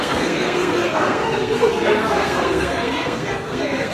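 Speech: a woman talking over the chatter of other voices.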